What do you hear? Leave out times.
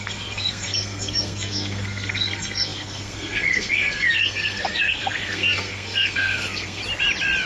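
Many small birds chirping and twittering in a dense, busy chorus of short calls, over a steady low hum.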